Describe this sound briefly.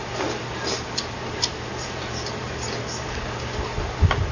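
Close-miked eating sounds: sipping broth from a metal spoon and chewing, with scattered short mouth clicks and smacks over a steady low hum.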